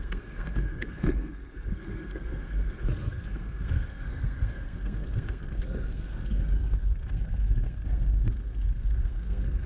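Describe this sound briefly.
Mountain bike ridden along a dirt forest trail.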